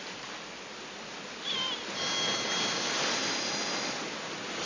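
A steady rushing noise, like surf or wind, with a faint short chirp about two seconds in. A high, steady ringing tone of several layered pitches follows for about two seconds and comes back near the end.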